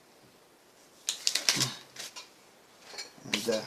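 A short cluster of sharp clicks and rustling handling noises about one and a half seconds in, from someone moving around at a workbench, then a man's brief 'uh' near the end.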